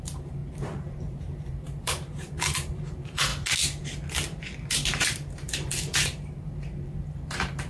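Kitchen shears cutting through the shell of a boiled Alaskan king crab leg: a run of sharp cracks and crunches, loudest about three seconds in.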